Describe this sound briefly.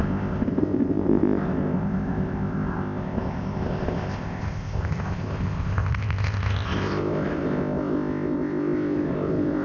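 Motocross dirt bike engine being ridden, its revs repeatedly climbing and dropping, over a steady rush of noise.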